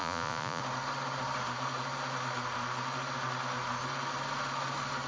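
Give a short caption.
Pampered Chef cooking blender's motor blending thick muffin batter ingredients (flour, greens and banana) in its pitcher.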